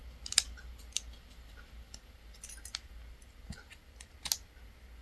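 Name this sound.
lock core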